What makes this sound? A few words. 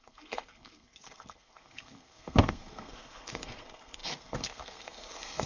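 rowboat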